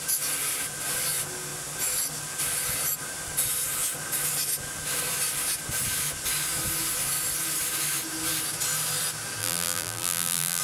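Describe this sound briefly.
Clicks and scrapes of a metal pick working over loose rusty iron scale parts in a plastic tray.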